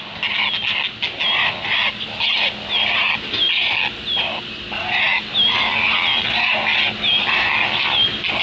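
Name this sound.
heron chicks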